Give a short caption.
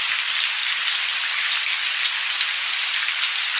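A steady crackling hiss made of many fine, dense ticks, even throughout.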